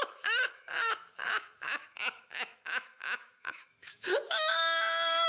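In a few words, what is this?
human voice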